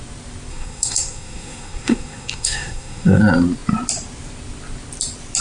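Computer mouse clicks: about seven sharp single clicks, irregularly spaced, with a brief murmured voice sound about halfway through.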